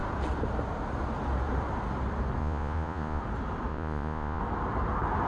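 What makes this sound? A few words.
ambient noise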